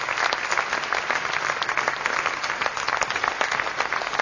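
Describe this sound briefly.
Audience applause.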